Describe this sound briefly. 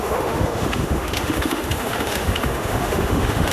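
Wind buffeting the microphone of a camera carried on a moving bicycle.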